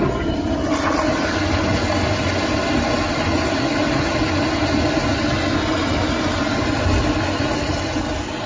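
Commercial flushometer toilet flushing: a loud rush of water that starts suddenly as the valve opens, runs steadily, then eases off near the end as the bowl refills.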